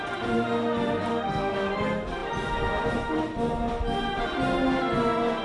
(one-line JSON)
{"title": "brass and natural fade (A.Mainenti)", "latitude": "41.04", "longitude": "-7.81", "altitude": "573", "timezone": "Europe/Berlin"}